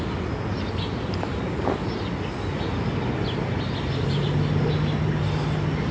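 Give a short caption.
Birds chirping over a steady low background rumble.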